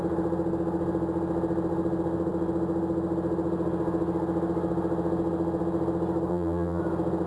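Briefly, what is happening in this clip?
John Deere 7930 tractor's six-cylinder diesel engine running at a steady, unchanging pitch as the tractor drives over silage, packing it down in a bunker silo.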